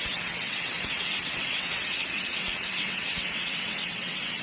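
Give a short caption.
CNC plasma cutter torch cutting steel plate, a steady loud hiss.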